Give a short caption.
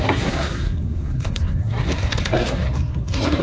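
Water splashing and sloshing beside a kayak as a hooked redfish thrashes near the surface during the fight, over a steady low rumble.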